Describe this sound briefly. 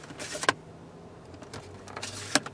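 Car cabin fittings being worked by hand.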